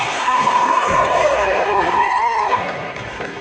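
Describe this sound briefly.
A basketball bouncing on a hardwood gym floor.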